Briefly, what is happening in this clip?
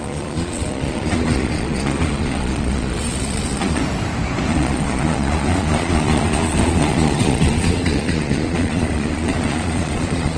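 Norfolk Southern freight train's autorack cars passing close at speed: a steady rumble and clatter of steel wheels on the rail.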